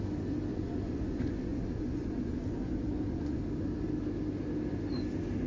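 Madrid Metro Line 1 train running out of the station into the tunnel, heard from inside the carriage: a steady rumble of wheels on rail with a constant motor hum.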